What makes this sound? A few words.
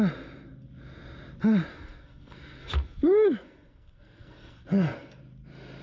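man's voice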